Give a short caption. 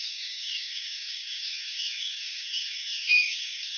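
Forest insect chorus: a steady high drone.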